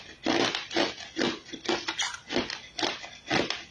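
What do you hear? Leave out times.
Teeth biting into and crunching a piece of green-tinted ice, heard very close.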